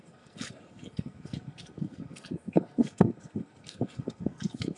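Small choppy waves lapping and slapping irregularly against a wooden dock edge, in a quick uneven run of splashes.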